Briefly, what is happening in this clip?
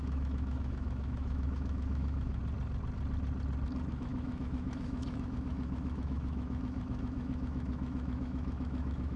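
Boat motor running steadily at low trolling speed, a low even drone.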